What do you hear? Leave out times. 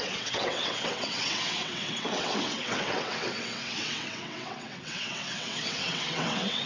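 Electric R/C monster trucks racing: a steady high motor and gear whine with tyre noise, broken by several thumps and clatters as the trucks hit and land off the ramps.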